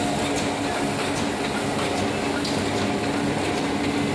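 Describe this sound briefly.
Ryobi 3302M two-colour sheetfed offset press running: a steady mechanical hum with a constant fast clicking from the sheet feed and cylinders.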